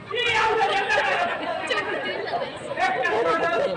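Speech only: an actor speaking stage dialogue, loud and continuous.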